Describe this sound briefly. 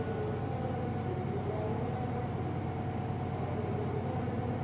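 Coupled diesel locomotives, a Sri Lanka Railways Class M6 among them, running with a steady low engine drone.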